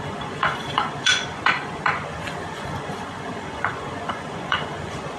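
A wooden spatula and a glass bowl knocking together as sweet corn kernels are scraped out into a cast iron pan. There are five sharp taps in quick succession in the first two seconds, then three fainter ones.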